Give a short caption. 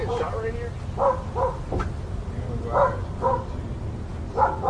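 A dog barking repeatedly in short groups of two or three barks, over a steady low hum.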